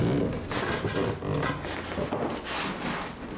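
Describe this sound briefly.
Foam and cardboard packing being handled: an irregular run of rubbing and scraping strokes.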